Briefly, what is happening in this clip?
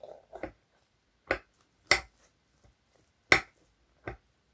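A metal knife and fork cut a waffle on a plate. First come a few rasping sawing strokes through the waffle.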